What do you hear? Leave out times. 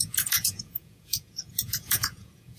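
Typing on a computer keyboard: a quick, uneven run of faint key clicks, about a dozen or more, entering a short search phrase.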